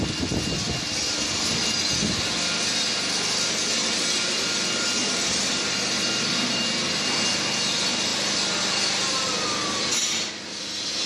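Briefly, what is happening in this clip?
Steady loud factory machinery noise, mostly a high hiss.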